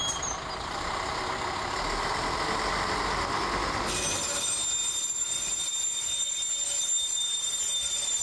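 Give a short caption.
Vogtlandbahn diesel railcars negotiating tight track curves: running rumble.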